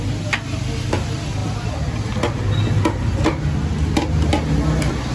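Metal ladle knocking and clinking against a large cooking pot and serving bowls: a string of sharp, irregular knocks, roughly two a second, over a steady low rumble.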